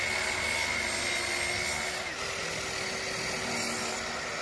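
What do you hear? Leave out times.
Electric mitre saw cutting through a 25 mm MDF board: a loud, steady motor-and-blade whine over the hiss of the cut.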